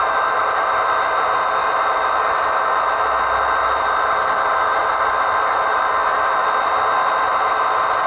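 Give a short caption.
H0-scale model train running along the track, heard up close from on board: a steady whine from the small electric motor over the rolling of the wheels.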